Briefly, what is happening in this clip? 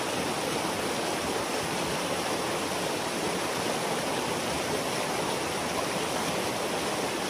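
Water rushing steadily through a breach in a beaver dam, the pond behind draining through the gap in a churning white-water torrent.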